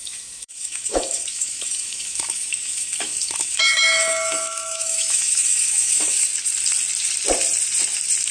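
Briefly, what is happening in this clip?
Semolina-coated mackerel pieces sizzling as they shallow-fry in hot oil on a high flame, with a few light clicks and knocks.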